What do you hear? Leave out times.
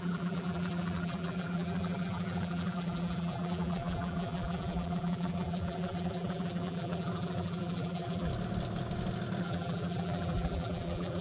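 1981 Yamaha 15C 15 hp two-cylinder two-stroke outboard motor running steadily on a test run in a bin.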